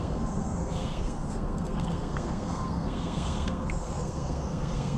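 Insects buzzing in the bankside trees in short, repeated bursts, over a steady low rumble.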